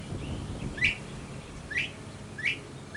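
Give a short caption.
Songbirds chirping: a quick run of short falling chirps.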